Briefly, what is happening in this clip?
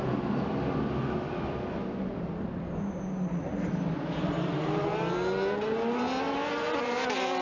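Endurance race cars accelerating hard past the trackside, one after another. Each engine climbs in pitch and drops back at each upshift as it works through the gears.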